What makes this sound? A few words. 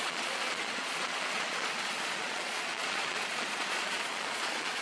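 waterfall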